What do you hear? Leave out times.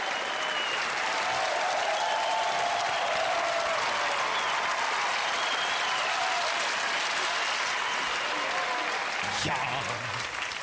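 A studio audience applauding steadily, with scattered shouts and cheers over the clapping.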